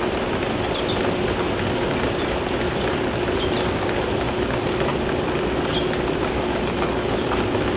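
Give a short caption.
Steady rain falling on leaves, with scattered short high chips from small birds such as hummingbirds and finches.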